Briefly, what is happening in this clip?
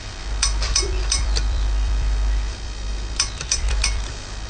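Hose-fed steam iron pressing a folded fabric strip.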